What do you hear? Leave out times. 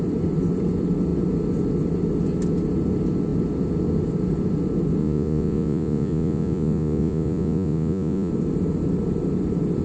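Airliner cabin noise in flight: a steady low drone of engine and rushing air, with a faint high steady tone above it.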